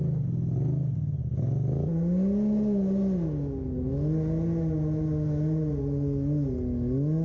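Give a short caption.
Sport side-by-side UTV engine revving up and down over and over as it claws up a steep, loose dirt hill, the throttle worked on and off.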